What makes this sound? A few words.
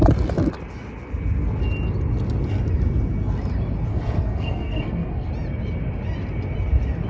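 handling noise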